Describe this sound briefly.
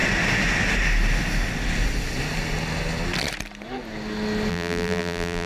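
Stand-up racing jet ski's engine running at speed under rushing water and wind on the onboard camera.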